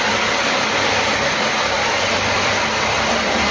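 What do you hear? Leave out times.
ROLL RO-3000 single-disc grinding machine with a diamond disc running steadily as it grinds a screed floor, with its dust extractor drawing off the dust.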